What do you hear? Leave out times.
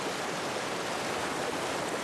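River rapids rushing steadily over rocks: whitewater at a river chute, a constant even roar of water.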